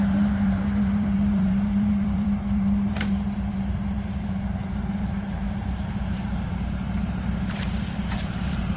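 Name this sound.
truck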